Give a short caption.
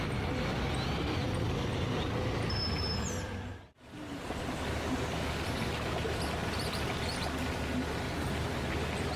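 Outdoor ambience of steady background noise with birds chirping.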